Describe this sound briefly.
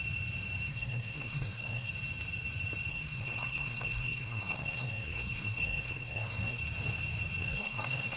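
Steady outdoor drone: a continuous high-pitched whine held at one pitch, over a constant low rumble.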